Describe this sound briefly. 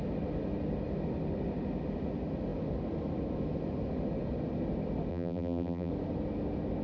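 Whitewater river rapids rushing over boulders: a steady, loud, deep rush of water.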